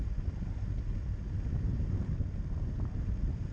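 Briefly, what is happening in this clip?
Motorcycle riding along a gravel track: the engine runs steadily under a constant rush of wind on the microphone.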